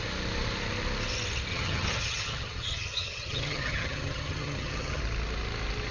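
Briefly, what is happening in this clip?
Go-kart engine running hard, its note rising and falling over and over as the kart accelerates and brakes through the corners, over a steady low rumble.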